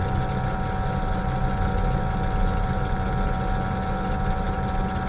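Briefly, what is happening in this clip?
Demolition derby truck's engine idling steadily, heard from inside its stripped cab.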